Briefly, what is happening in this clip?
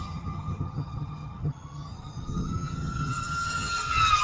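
FPV racing quadcopter making two full-speed passes. Its motors' high whine swells.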